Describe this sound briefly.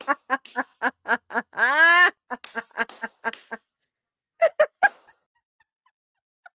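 A woman laughing hard.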